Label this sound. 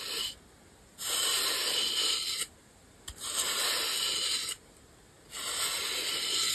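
paintbrush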